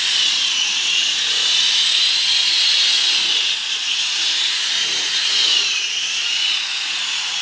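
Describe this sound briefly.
Electric rotary car polisher running with its pad pressed on the painted fender, buffing dull paint: a loud, high motor whine that dips and recovers in pitch several times as the pad is loaded and eased.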